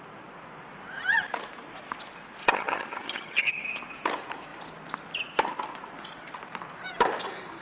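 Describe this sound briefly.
Tennis being played on a hard court.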